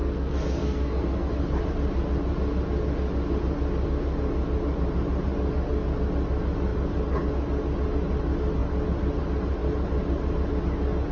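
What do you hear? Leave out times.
Cabin sound of a 2006 Orion VII low-floor bus: its Cummins ISL9 diesel runs steadily with a low drone and an even hum that does not change pitch.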